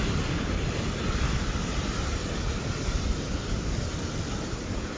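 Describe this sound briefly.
Ocean surf breaking on a sandy and rocky shoreline.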